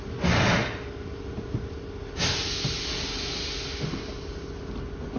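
Plastic windshield cowl panel being worked loose from its clips: a thump about half a second in, then a sudden hissing scrape of plastic that fades over about two seconds.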